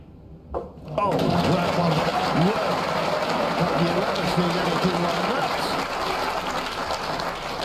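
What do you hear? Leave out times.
Snooker balls clicking.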